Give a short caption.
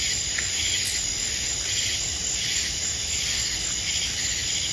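A night insect chorus of crickets, a steady pulsing trill, over a steady low rumble.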